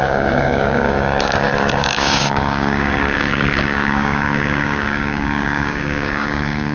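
A steady engine-like drone holds one pitch throughout. Brief bursts of wind buffet the microphone about one to two seconds in.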